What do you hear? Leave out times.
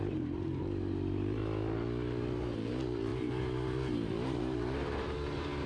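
Kawasaki KLX pit bike's small four-stroke single-cylinder engine running on the trail, heard from on the bike, its pitch rising and falling over and over as the throttle is opened and closed through the turns.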